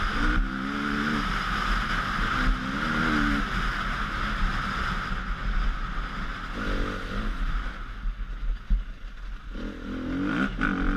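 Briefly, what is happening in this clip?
KTM EXC 350 four-stroke single-cylinder enduro engine revving up and down as the bike is ridden hard over loose gravel, over a steady rushing of wind and stones.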